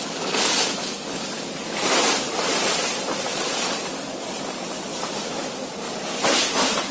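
Dry poultry litter poured out of a woven plastic sack and shifted by hand, a few soft swishing rushes. There is one sudden, much louder rush near the end.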